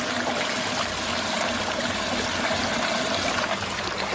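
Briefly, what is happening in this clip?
Water swirling and draining down a whirlpool's vortex hole: a steady, even rush of running water.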